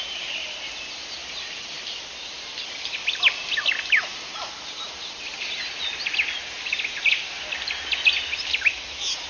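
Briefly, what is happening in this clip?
Rainforest ambience: many birds chirping and calling in short whistled notes and trills over a steady hiss.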